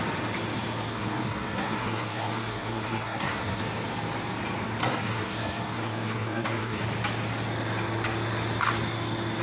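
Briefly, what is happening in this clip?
VOKEDA VKD660A automatic UV coating machine running.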